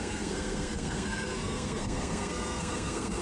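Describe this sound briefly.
Z 50000 "Francilien" (NAT) electric multiple unit pulling out.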